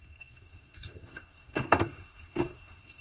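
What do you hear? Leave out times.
Sliced onions tipped from a plate into hot oil in a stainless steel pot.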